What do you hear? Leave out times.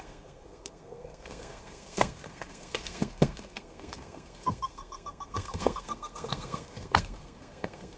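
Footsteps crunching and dry twigs and debris cracking as someone moves through overgrowth, in irregular sharp snaps.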